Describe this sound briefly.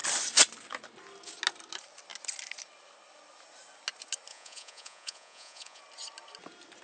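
Intermittent woodshop handling sounds: sharp clicks and knocks of wood and metal tools being picked up and set down.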